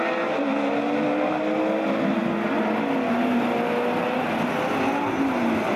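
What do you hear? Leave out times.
A pack of GT race cars, Lamborghini and Porsche among them, running through corners, many engines overlapping, each note rising and falling as the drivers brake, downshift and accelerate.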